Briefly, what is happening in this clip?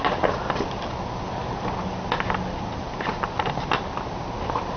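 Light, irregular clicks and taps of hand work on the bare powerhead of a 40 hp Yamaha outboard, about a dozen small sharp ticks spread out.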